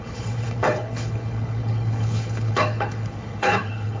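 Steel exhaust pipe clanking as the resonator section is worked into place on the catalytic converter: three sharp metallic knocks with a brief ring, over a steady low hum.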